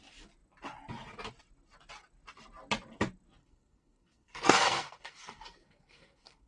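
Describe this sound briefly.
Paper handling on a craft table: tissue paper and card cutouts rustling and shuffling, with light taps and slides of a plastic ruler on a cutting mat. It comes in scattered short bursts.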